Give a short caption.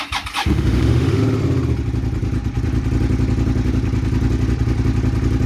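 Cold start of a carbureted 2002 Suzuki SV650's V-twin engine in freezing weather after sitting overnight. After a few faint clicks.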